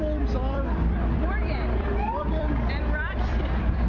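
People talking over the steady low rumble of city street traffic.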